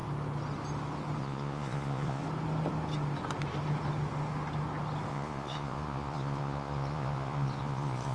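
Steady low electric hum from a bow-mounted Garmin Force trolling motor running, its pitch wavering slightly, with a few faint clicks about halfway through.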